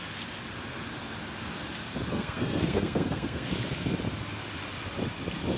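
Street traffic passing, then a Freightliner semi-tractor hauling a container trailer drives close by: its diesel engine rumbles loudly and unevenly from about one and a half seconds in, easing off near the end, over steady tyre and road noise.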